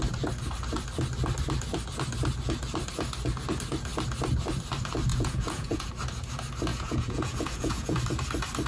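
Hand-held edge burnisher rubbed quickly back and forth along the edge of a tooling-leather holster piece, a faint run of soft rubbing strokes several times a second, burnishing the edge smooth.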